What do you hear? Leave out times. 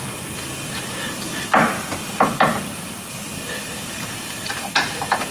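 Irregular metal clicks and knocks as steel bolts are fitted by hand into a new lower control arm and the subframe of a 2014 Mazda 3, with a steady hiss underneath.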